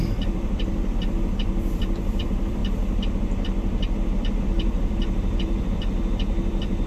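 Peterbilt 389 semi truck's diesel engine idling steadily, with a light regular ticking about three times a second over it.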